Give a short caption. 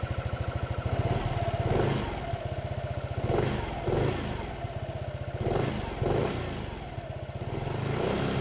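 Zontes M125 scooter's 125 cc liquid-cooled single-cylinder engine idling, recorded at the exhaust. It is revved repeatedly with quick throttle blips, in a few bunches, and drops back to a steady idle between them.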